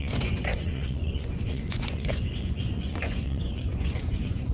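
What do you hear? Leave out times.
Red-footed tortoise biting and tearing leaves: a scatter of small crisp snips and crunches over a steady low rumble.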